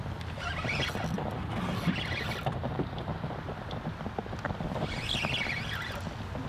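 Alvey side-cast reel's line alarm clicking in bursts as a hooked fish pulls line against the drag, over a steady low rumble of wind on the microphone.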